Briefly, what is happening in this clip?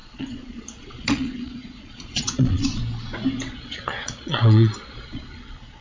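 Scattered computer keyboard keystrokes, a few separate clicks while a line of code is typed.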